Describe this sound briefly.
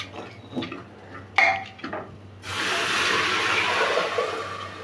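A spoon clicking and scraping against an aluminium pressure cooker as rice is stirred.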